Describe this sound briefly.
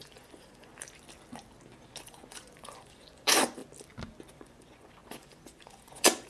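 A man chewing and biting into spicy chicken adobo and rice eaten by hand: steady wet chewing broken by several loud, sharp crunchy bites.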